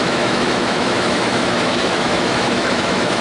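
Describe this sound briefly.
Steady, even hiss of background room noise with no distinct events.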